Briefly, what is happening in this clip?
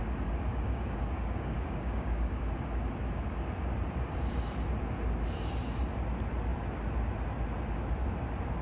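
Steady cabin noise of a Boeing 757-200 airliner in flight: an even low rumble of engines and airflow with a hiss over it.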